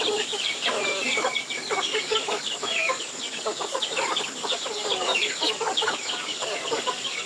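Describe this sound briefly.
A flock of chickens, hens and roosters with young chicks, clucking continuously as they feed.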